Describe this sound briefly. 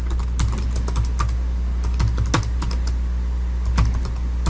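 Computer keyboard typing: a run of irregular key clicks as a command is typed out, over a steady low hum.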